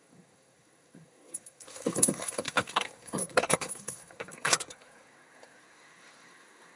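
Small metal pieces jangling together in a rapid, clattering run for about three seconds, starting about a second in.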